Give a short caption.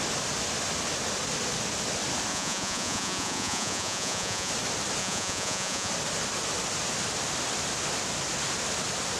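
The Jordan River in high, muddy flow, rushing over rocks in whitewater rapids: a steady, unbroken rush of water.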